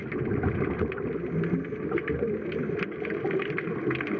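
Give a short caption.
Muffled underwater rumble with a dense crackle of bubbles from scuba divers' regulator exhaust.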